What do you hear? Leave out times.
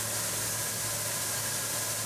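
Steady machinery hum with a low drone and several fixed tones.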